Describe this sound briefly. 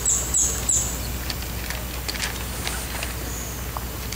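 A cat crunching dry kibble: faint scattered clicks.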